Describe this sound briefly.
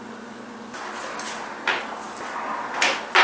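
Plastic chargers and cables being handled and packed into a mesh pouch on a desk: a run of clunks, taps and rustling.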